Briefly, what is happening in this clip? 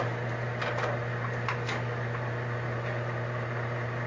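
Metal lathe running with a steady motor hum during a single-point threading pass that chases a damaged thread.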